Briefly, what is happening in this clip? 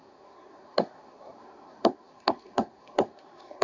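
Stylus clicking on a pen tablet or touchscreen while handwriting.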